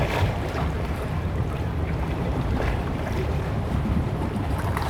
Waves and tides
Zoom H2n MS +XY